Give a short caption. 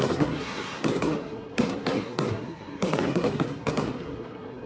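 Fireworks display.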